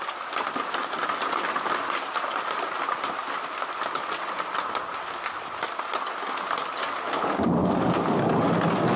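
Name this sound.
thunderstorm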